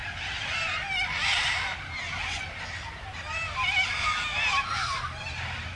One Tree Hill, South Australia - Early Morning Cacophony